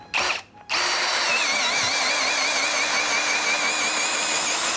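Brushless cordless drill (DCK KDJZ03-13) in low gear driving a 25 mm auger bit into meranti wood. A short blip of the trigger comes first, then about a second in it runs steadily under load, its motor whine wavering as the bit bites. In gear 1 it bores through without stalling.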